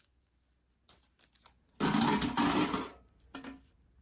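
A paper sticker label is peeled off its backing: a loud ripping rasp about two seconds in, lasting about a second, and a shorter one near the end.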